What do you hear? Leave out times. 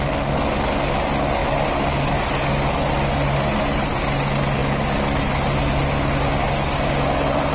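Helicopter idling on the pad, its engine and rotor running steadily with a constant hum and whine.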